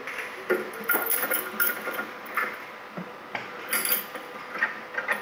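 Stainless steel fittings of an SYF 1000 filling machine clicking and clinking as they are handled and taken apart by hand: a string of irregular light knocks, some with a short metallic ring, over a faint steady hum.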